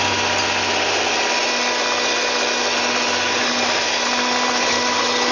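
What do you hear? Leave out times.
Electric hand mixer running steadily at a constant speed, its beaters whipping cream in a bowl.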